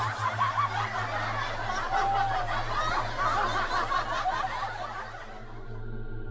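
Several people laughing at once, many voices overlapping in a dense tangle that thins out about five seconds in, over a steady low hum.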